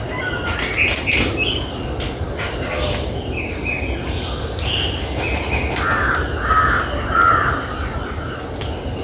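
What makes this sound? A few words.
birds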